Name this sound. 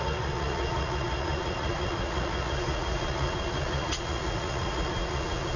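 diesel locomotive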